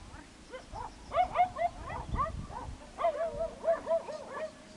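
A dog yipping and barking in a quick unbroken string of short high calls, several a second, starting about a second in.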